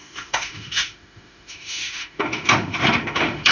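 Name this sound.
handling noise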